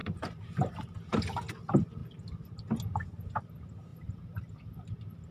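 Water dripping and lapping against a small wooden boat: scattered small splashes and drips over a faint steady low hum.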